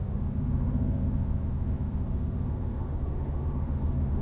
While preparing to launch skydivers an old bi-plane circles overhead the sound of the slow-revving engine echoes from the hills and surrounding landscape. MixPre 6 II 2 x Sennheiser MKH 8020s
England, United Kingdom, 17 June 2018